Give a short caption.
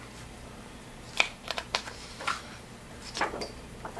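Pages of a large glossy photo book being turned by hand: scattered short paper rustles and flicks.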